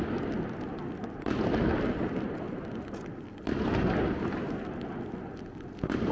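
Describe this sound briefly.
Aerial firework shells bursting.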